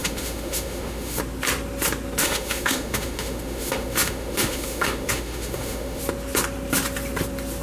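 A deck of tarot cards being shuffled by hand, the cards slapping against each other in irregular taps that come in short runs with pauses between.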